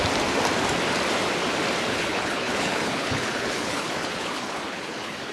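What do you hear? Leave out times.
River water rushing over rapids in a steady hiss.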